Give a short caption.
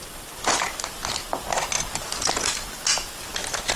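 Hard plastic parts of an Orient HS-400MT headphone ear cup being handled and pried apart: irregular clicks, taps and scrapes, with small rattles of the wires.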